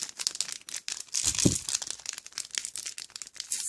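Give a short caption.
Trading-card booster pack wrapper being crinkled and torn open.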